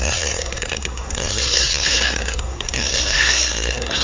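Spinning reel being cranked while fighting a hooked pike: a faint, steady mechanical whir with a few light ticks over a steady hiss.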